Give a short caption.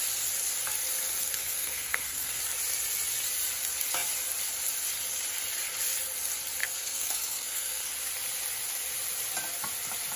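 Spinach frying in a hot pan, a steady sizzle with a few light clicks.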